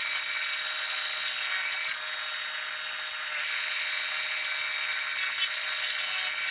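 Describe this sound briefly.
Remote-controlled stump grinder running steadily, its cutter wheel grinding into a stump and its roots.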